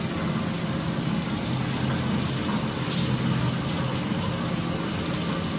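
Interfold napkin and paper towel converting machine running, a steady mechanical hum and hiss of rollers and drives, with one brief sharp tick about two and a half seconds in.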